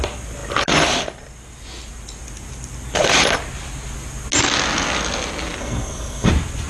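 Metal construction screws clinking and rattling as they are picked from a plastic tub. A few sharp knocks on the workbench, the loudest about a second in and about four and a half seconds in.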